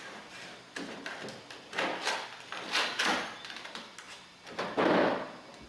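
Hands working at the edge of a pickup truck's bed: a few rustling, scraping knocks and one louder thump about five seconds in.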